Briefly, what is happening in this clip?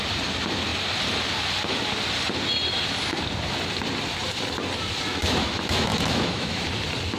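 Fireworks bursting overhead in loud bangs.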